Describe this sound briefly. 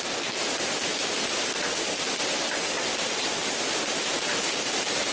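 Steady rain, with many individual drops heard close up as small sharp ticks over an even hiss.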